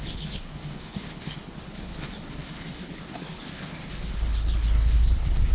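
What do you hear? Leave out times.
Birds chirping.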